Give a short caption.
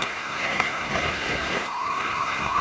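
Electric hand mixer switched on suddenly and creaming butter and sugar, a steady motor whine whose pitch wavers up and down as it runs.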